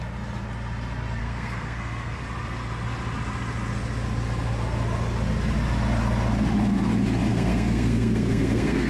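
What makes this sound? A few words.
engine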